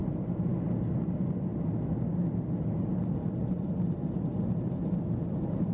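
Steady, loud cabin noise inside a Boeing 777 airliner in flight: the constant drone of the jet engines and rushing air, heaviest in the low range.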